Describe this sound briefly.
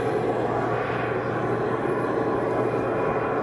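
Airbus A320-232 airliner landing, its IAE V2500 jet engines giving a steady, even noise with a constant hum.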